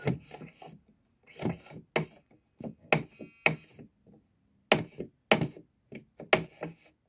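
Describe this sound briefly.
Irregular plastic clicks and clacks from a 1980s Chicco children's toy typewriter being worked, in small clusters with short pauses.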